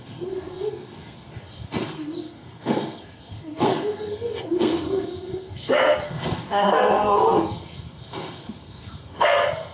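A dog barking, a few short loud barks in the second half with softer, wavering sounds before them.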